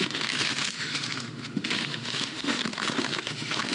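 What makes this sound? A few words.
snack bag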